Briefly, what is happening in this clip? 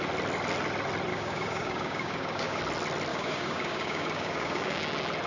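Tractor engine running steadily, a recorded engine sound rather than the toy itself.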